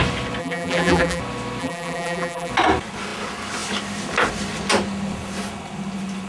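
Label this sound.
knocks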